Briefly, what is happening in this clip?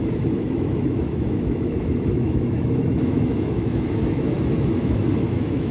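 A diesel-hauled passenger train pulling into the station, its locomotive and carriages running along the platform on steel rails.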